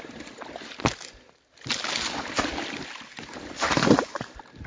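Footsteps sloshing and crunching through wet, melting spring snow and slush, taken in uneven steps, the loudest about four seconds in.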